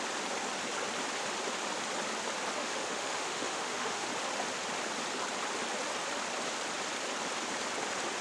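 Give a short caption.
Small waterfall splashing down a mossy rock face into a creek.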